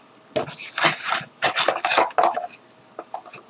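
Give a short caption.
A small white cardboard earbud box and its insert being handled on a wooden table.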